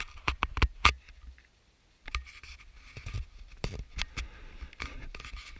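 Handling noise on a GoPro camera: sharp clicks, taps and scraping as a hand grips and re-aims the camera. A low rumble runs underneath, with a brief lull about two seconds in.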